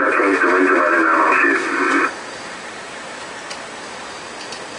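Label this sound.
radio voice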